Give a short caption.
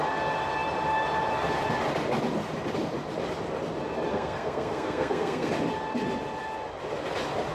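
ICF passenger coach running fast, its wheels clattering over the rails with a steady rush of wind.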